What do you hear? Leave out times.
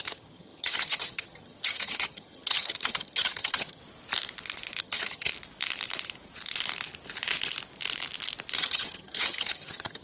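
Fingers pressing and squeezing balls of thick slime, each press giving a short crackling, crinkling squish.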